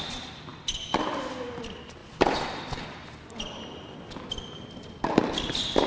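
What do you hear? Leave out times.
Hard-court tennis rally.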